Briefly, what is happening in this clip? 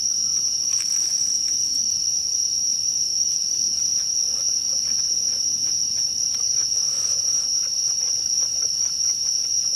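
Night-time chorus of crickets: an unbroken, steady high-pitched trill.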